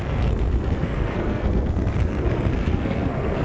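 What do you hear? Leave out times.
Wind rushing over the microphone of a bicycle rolling downhill at speed: a loud, steady rumble with no breaks.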